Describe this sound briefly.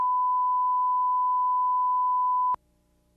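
Broadcast test reference tone played with colour bars.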